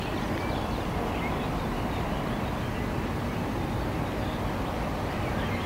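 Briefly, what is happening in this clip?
Steady distant rumble of a train and road traffic across the river, with faint scattered bird chirps over it.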